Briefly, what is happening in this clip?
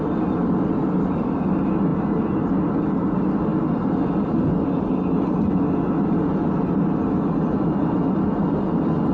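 Steady road noise heard inside a car driving along a highway: tyres on the pavement and the engine running, even and unbroken.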